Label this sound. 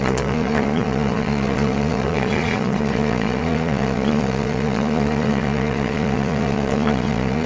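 engine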